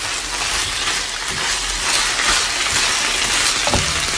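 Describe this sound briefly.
Spicy chicken, rice cakes and vegetables sizzling in a nonstick frying pan as they are stir-fried with a silicone spatula. A steady hiss runs throughout, with a few short knocks of the spatula against the pan.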